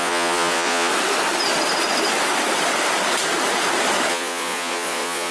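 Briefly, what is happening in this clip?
Stream water rushing steadily.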